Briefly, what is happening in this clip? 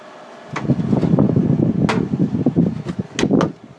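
Close handling noise, with rubbing and several sharp knocks around the casing of a small domestic dehumidifier. Underneath.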